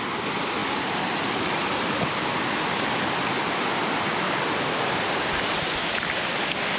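Waterfall pouring: a steady, even rush of falling water.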